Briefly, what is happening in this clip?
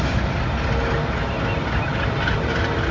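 Norfolk Southern diesel-electric freight locomotives, a GE Dash 9 leading and an ex-Conrail EMD SD60M trailing, rumbling steadily as they roll slowly forward, with a few brief clicks over the low engine drone.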